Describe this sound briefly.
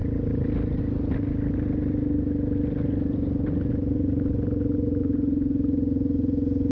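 Yamaha Raptor 700R quad's single-cylinder four-stroke engine running at a steady cruising speed on a gravel road, its pitch holding level throughout.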